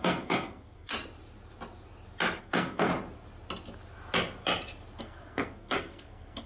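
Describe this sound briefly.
Hammer striking a wood chisel as it cuts into a piece of wood.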